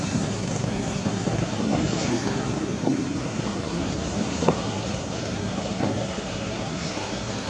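Steady outdoor background rumble and hiss, with one faint click about four and a half seconds in.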